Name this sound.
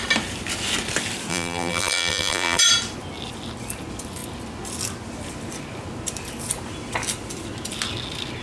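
spoon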